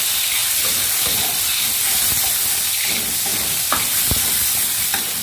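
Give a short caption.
Chicken pieces and chopped garlic sizzling in hot oil in a wok, a steady hiss.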